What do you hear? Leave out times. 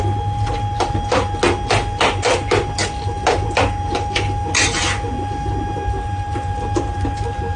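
Metal fork clinking, knocking and scraping against a metal pot as boiled potatoes and vegetables are mashed and mixed into pav bhaji. The knocks are irregular.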